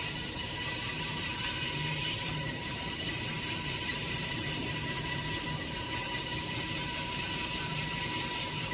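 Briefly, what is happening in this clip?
Tissue-paper production machinery running steadily.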